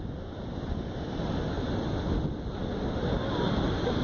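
Storm waves surging and breaking against a concrete sea wall, with wind buffeting the microphone. A wave smashes into the wall and throws up spray about three seconds in, the loudest part.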